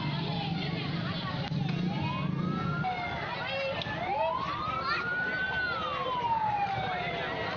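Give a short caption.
An emergency vehicle's siren wailing.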